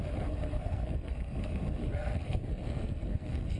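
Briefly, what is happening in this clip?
Downhill mountain bike rolling fast down a dirt trail, heard through a GoPro action camera: a continuous rumble of wind and tyre noise.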